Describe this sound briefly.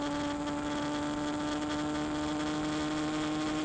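Suzuki RV125 VanVan's single-cylinder four-stroke engine under way, heard from the moving bike.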